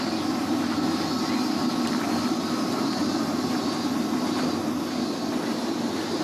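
Steady low mechanical hum with an even background din, unchanging throughout; no distinct event stands out.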